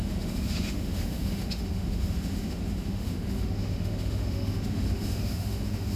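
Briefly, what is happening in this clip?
Intercity bus heard from inside the passenger cabin while cruising: a steady low drone of engine and road noise.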